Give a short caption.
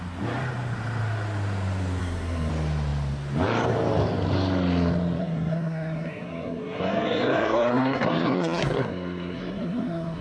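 Tuned 800 hp BMW M5 F10 twin-turbo V8 on straight pipes, accelerating hard several times. The engine note climbs steeply and drops back at each upshift, with sharp cracks at some of the shifts.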